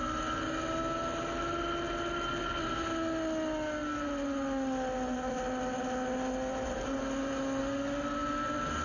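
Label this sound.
race car engine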